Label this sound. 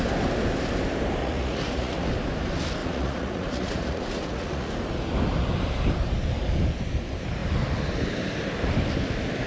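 surf and wind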